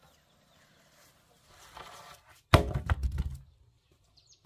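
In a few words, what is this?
thud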